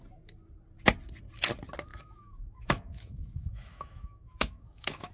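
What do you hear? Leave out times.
Small hand hatchet chopping dry firewood into kindling: about ten sharp cracking strikes at an uneven pace as sticks split off.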